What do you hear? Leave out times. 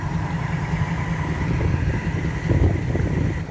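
Train's diesel locomotive running with a steady low drone as it moves.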